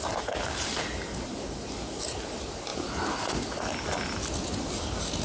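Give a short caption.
Mostly quiet, with a few sparse clicks and light crunches of a large knife blade cutting into green hornbeam.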